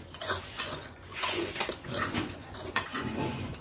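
Metal forks clinking and scraping on ceramic plates during a meal, a few sharp clinks among softer scrapes, with quiet chewing sounds in between.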